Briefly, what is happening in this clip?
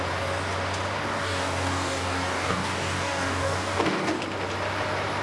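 Heavy diesel engines of a Caterpillar 385C LME hydraulic excavator and a Cat 775 dump truck running steadily while the excavator digs and swings.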